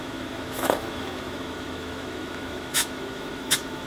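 Two short hisses of air at a travel-trailer tire's valve stem, about three and three-and-a-half seconds in, as a pressure gauge is pressed on to check the tire's cold inflation pressure.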